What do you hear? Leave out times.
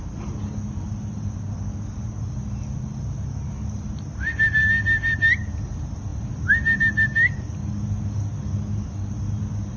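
A person whistling to call dogs.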